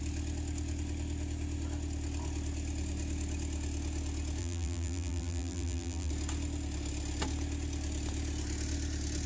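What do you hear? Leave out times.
Massey Ferguson backhoe loader's diesel engine running steadily while the backhoe bucket works a pile of rocks. Scattered sharp knocks and scrapes stand out.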